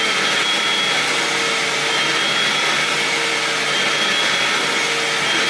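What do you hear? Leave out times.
Vacuum cleaner running steadily, its hose nozzle being drawn through a golden retriever's coat.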